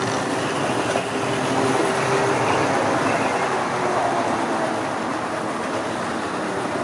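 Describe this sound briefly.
Electric model railway trains running on the track: a steady motor hum and the rolling noise of wheels on rail.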